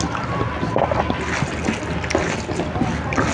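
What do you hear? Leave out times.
Hand squeezing and mixing moist rice and onion greens on a steel plate.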